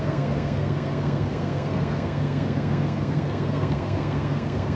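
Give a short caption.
Indesit IDC8T3 8 kg condenser tumble dryer running mid-cycle: a steady low hum that does not change.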